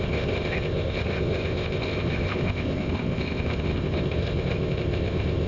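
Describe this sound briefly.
Joyner dune buggy engine, with a Weber 45 DCOE carburettor and a big-tube header, running hard under load across sand.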